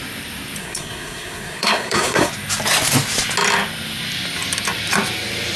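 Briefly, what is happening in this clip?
Light metallic clicks and taps as thin steel brake-linkage parts, a rod and spring, are handled and fitted at a moped's rear drum-brake arm.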